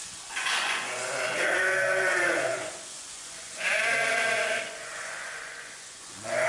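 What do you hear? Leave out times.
Sheep bleating in a lambing pen.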